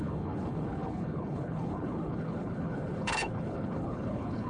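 Police cruiser's siren wailing, its pitch rising and falling slowly, under heavy road and engine noise inside the patrol car. A brief sharp click comes about three seconds in.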